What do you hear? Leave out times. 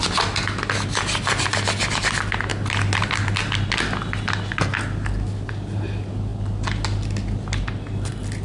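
Kinder Joy egg's foil-plastic wrapper crinkling and tearing as it is peeled off by hand, with sharp plastic clicks and snaps as the egg is split open. A steady low hum runs underneath.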